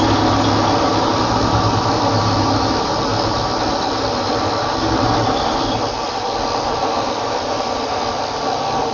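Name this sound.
milling machine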